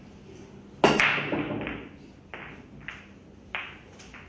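Sharp clacks of billiard balls striking one another: one loud crack about a second in, then several lighter clicks.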